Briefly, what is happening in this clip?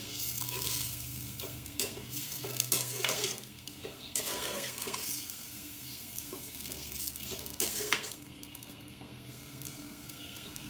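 A metal spoon stirs vermicelli in sugared water in an aluminium kadhai, with faint, irregular clicks and scrapes of the spoon against the pan. A low steady hum runs underneath.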